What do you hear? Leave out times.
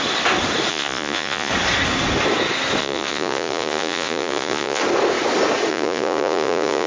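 Diesel engines and hydraulics of Caterpillar crawler excavators running steadily under load while they dig and load soil.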